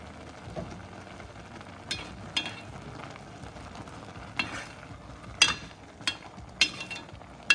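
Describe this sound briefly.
Metal ladle stirring steamed spinach and broccoli in a stainless steel saucepan, clinking sharply against the pot about a dozen times, over a steady low hiss of the pan cooking on a gas burner.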